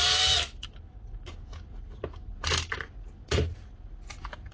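A small cordless power driver runs in a short burst of about half a second, then comes a string of light clicks and a couple of louder knocks from the tool and plastic parts being handled.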